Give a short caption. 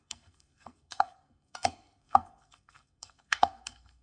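Hand-twisted salt and pepper mills grinding in runs of rapid gritty crunching clicks. Late on, a spoon knocks and scrapes against a ceramic bowl while stirring the seasoned chicken, making short ringing clinks.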